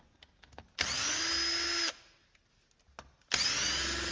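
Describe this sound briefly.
Cordless drill-driver undoing the screws that hold a Husqvarna 136 chainsaw's cylinder to its crankcase.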